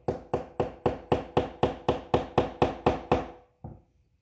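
Small hammer tapping a steel pin into a Desert Eagle bolt in a steady series of ringing strikes, about four a second, ending with one lighter tap: the ejector retaining pin being started partway into its channel.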